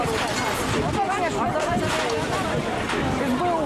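A crowd of many voices shouting and calling over one another, with a few sharp cracks or knocks cutting through: near the start, about two seconds in and about three seconds in.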